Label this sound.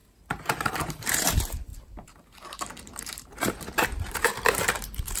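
packaging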